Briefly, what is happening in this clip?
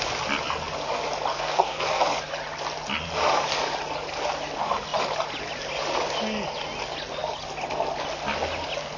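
African elephants drinking at a waterhole: water splashing and trickling as they suck it up in their trunks and pour it into their mouths. A steady low hum runs underneath.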